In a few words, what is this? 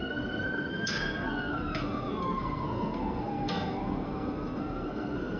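siren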